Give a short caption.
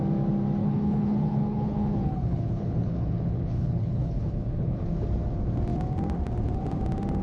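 Small boat's outboard motor running at speed.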